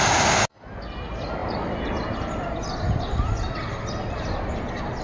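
Waterfall rushing as a loud, even hiss, broken off suddenly about half a second in. Then a quieter open-air background with small birds chirping in short high notes.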